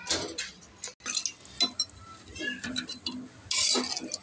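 Perforated steel skimmer ladle stirring and scraping thick beef gravy in an aluminium pressure-cooker pot, in irregular scrapes and clinks against the metal, with a longer scrape near the end. The meat is being fried down (bhuna) to cook off its liquid.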